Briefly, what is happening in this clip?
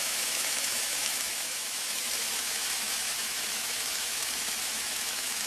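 Mushrooms, lemongrass and chili sizzling in oil in a frying pan.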